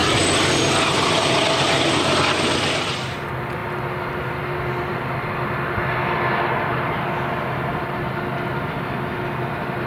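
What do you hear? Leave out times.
Diesel locomotives of an approaching freight train working hard uphill, heard from a distance as a steady engine drone with a held hum that slowly grows louder.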